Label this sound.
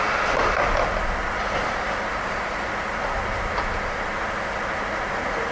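fuel nozzle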